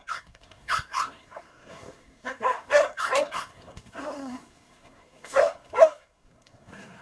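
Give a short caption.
Dogs barking during rough play: many short, sharp barks in quick clusters.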